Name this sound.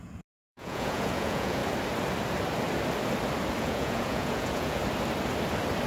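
rain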